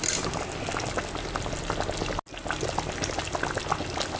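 Thick horse-gram (gahat) phaanu curry boiling in a pot, with many small bubbles popping irregularly over a steady low hum. The sound cuts out for a moment about halfway through.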